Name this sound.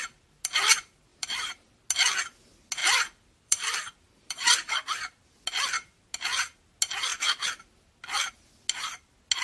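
file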